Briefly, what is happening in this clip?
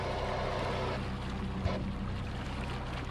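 Outboard motor running steadily at trolling speed.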